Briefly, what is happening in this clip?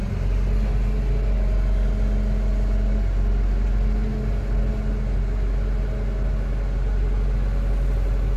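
Excavator diesel engine running, heard from inside the operator's cab: a loud, steady low drone whose pitch wavers slightly now and then as the arm and bucket are worked.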